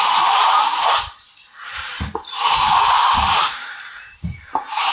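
Steel plastering trowel sweeping across a wet skim coat of Multi-Finish plaster: three long scraping strokes of about a second each, smoothing the surface flat.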